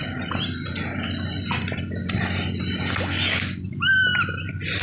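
Birds chirping in short scattered calls, with one louder, clearer call about four seconds in.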